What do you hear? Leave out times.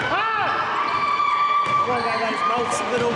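Basketball bouncing on a hardwood gym floor, with indistinct voices, all echoing in a large hall.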